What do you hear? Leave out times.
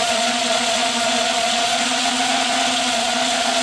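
FPV quadcopter's electric motors and propellers whining steadily, heard from the camera on the drone.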